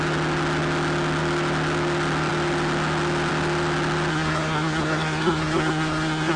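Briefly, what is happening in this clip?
Harley-Davidson Street Rod 750's liquid-cooled V-twin engine running at a steady cruise, very loud and close to the microphone, with wind and road noise over it.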